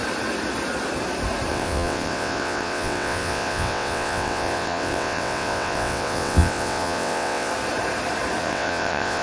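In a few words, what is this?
hair dryer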